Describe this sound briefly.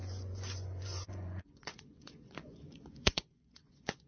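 Wood fire crackling in a metal drum stove: irregular sharp pops and snaps, a few of them loud.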